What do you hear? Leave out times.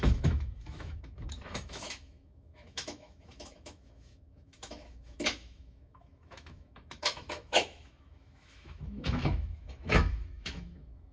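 Handling noise as a mortuary cot is pushed into the back of a cargo van.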